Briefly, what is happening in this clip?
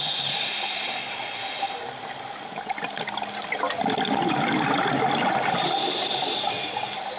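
A scuba diver breathing through an open-circuit regulator, heard underwater.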